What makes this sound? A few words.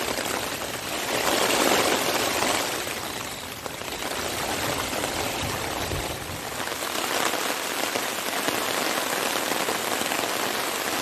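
rain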